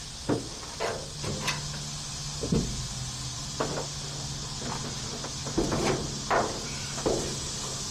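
Irregular knocks and clunks of objects being handled and set down, about ten in all, some with a short metallic ring, the loudest about two and a half seconds in and near the end, over a steady low hum and hiss.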